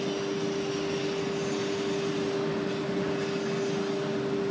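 CNC router spindle running at a steady whine while its bit carves MDF, with a rough cutting hiss underneath.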